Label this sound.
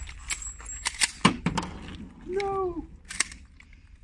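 shotgun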